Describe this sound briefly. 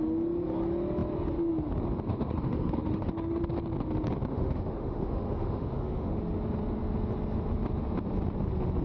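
Lamborghini Gallardo's V10 engine heard from inside the cabin on track.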